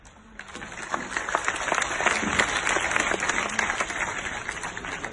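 Audience applauding, building up about half a second in and slowly tapering off toward the end.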